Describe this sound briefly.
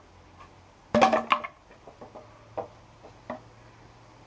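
Claw hammer knocking and prying nails out of old wooden boards: an irregular series of sharp knocks and clacks of steel on wood, with short pauses between.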